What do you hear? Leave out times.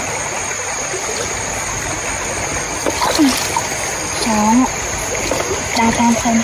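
Shallow stream water splashing briefly a few times as someone wades and gropes in it by hand.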